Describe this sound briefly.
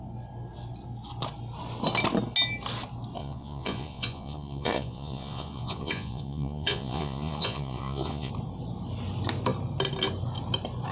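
Steel tire lever clinking and scraping against a scooter's wheel rim as the tire bead is pried back onto the rim, in many irregular sharp taps.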